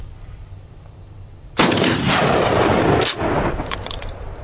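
Mossberg Maverick 88 12-gauge pump shotgun firing a single 3-inch magnum double-aught buckshot shell about two seconds in, the blast echoing for over a second. A sharp clack follows about a second and a half later, then a few lighter clicks.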